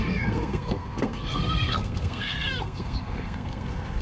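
Goats bleating: a few short, high, quavering bleats, the clearest about one and a half and two and a half seconds in. A single sharp knock comes a little after a second in.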